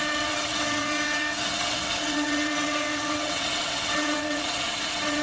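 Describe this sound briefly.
CNC router spindle running as its bit carves a relief pattern into a wooden board. It makes a steady whine over a constant cutting hiss, and the whine breaks off and comes back in short stretches as the bit moves through the cut.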